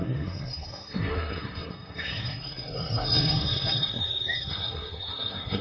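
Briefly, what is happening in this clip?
Indian Railways goods train's freight wagons rolling past, their steel wheels squealing against the rails in a thin high whine.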